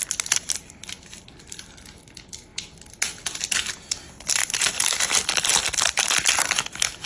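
Foil Pokémon booster pack wrapper being torn open and crinkled as the cards are worked out. There is crackling in the first second, a quieter stretch, then dense crinkling from about three seconds in, loudest in the second half.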